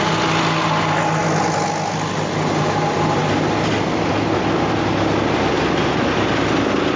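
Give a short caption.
Vintage tractor engines running steadily as several tractors drive past one after another, each growing louder as it approaches and passes close by.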